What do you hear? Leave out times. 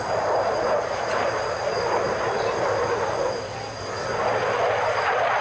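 Loud, steady jet roar of a Saab JAS 39 Gripen fighter's single Volvo RM12 turbofan as it flies a display overhead.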